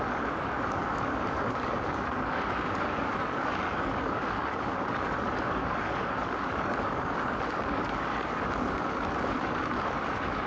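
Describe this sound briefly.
A DN iceboat sailing fast: a steady, loud rushing hiss of its steel runners sliding over the ice.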